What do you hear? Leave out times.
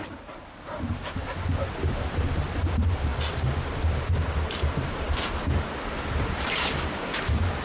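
A dog barking in short bursts.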